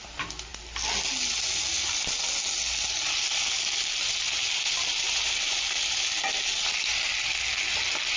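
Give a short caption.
Boiled mutton pieces frying in hot oil with fried onions in a nonstick kadai.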